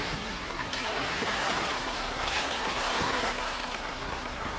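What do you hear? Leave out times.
Jeep Wrangler tyres rolling through muddy water on a dirt trail, a steady splashing of water and mud with a low engine running underneath.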